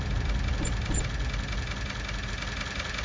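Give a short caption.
A machine running steadily with a fast, even mechanical rattle, slowly fading out.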